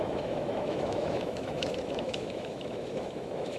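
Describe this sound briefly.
Mountain bike riding fast down a dirt singletrack: a steady rush of tyres rolling over dirt and air rushing past, with scattered small clicks and rattles from the bike and loose stones.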